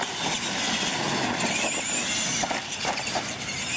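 Radio-controlled monster trucks racing on concrete: the motors whine, rising and falling with the throttle, with a rising whine near the end. Sharp knocks come as the trucks hit and land off the ramps.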